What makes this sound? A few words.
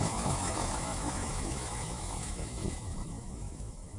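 fish splashing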